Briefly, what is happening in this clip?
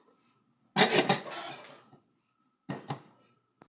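Aluminium lid of a tamale steamer pot clanking down onto the pot, ringing briefly.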